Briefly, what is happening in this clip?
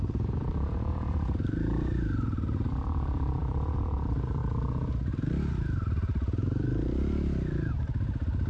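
Enduro motorcycle engine being ridden.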